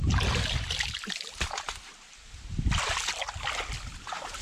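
Muddy water sloshing as a large hand net is hauled through a shallow drying pool. Low rumbling noise comes in two stretches, at the start and again about three seconds in.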